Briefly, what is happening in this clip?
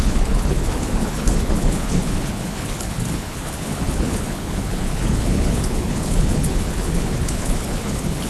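Thunderstorm: steady rain with rolling thunder.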